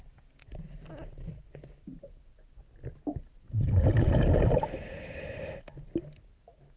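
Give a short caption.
Underwater.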